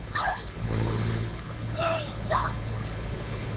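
Staged fight scuffle: a sharp thud at the very start, then short shouted cries, over a low steady hum from about half a second in.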